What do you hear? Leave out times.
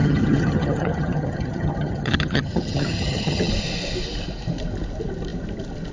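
Scuba diver breathing through a regulator, heard underwater.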